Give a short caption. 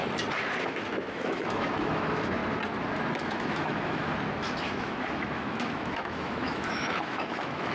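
Wooden food-stall cart on a hand pallet jack rolling over paving stones.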